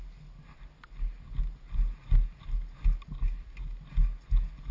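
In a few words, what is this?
footsteps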